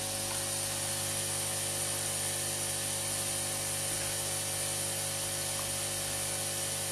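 Aoyue 968 hot air rework station running steadily: an even hum from its air pump under the hiss of air blowing through the hot air handpiece.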